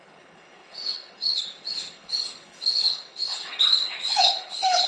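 Golden retriever whining at the door: a run of short, high-pitched whimpers, about two a second, starting about half a second in and growing louder, with a couple of lower whines near the end. It is the distress whining of a dog left alone in the house by its owners for the first time.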